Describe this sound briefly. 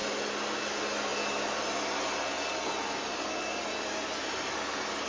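Electric mini pressure washer running steadily: a motor hum under the hiss of its water jet spraying a scooter's plastic body panels.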